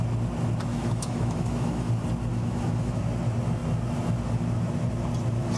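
Steady electrical hum of running machinery, with two light clicks near the end.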